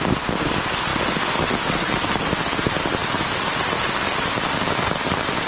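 Heavy rain pouring steadily onto leaves and bare earth: a dense, even hiss full of close drop impacts. It cuts off suddenly near the end.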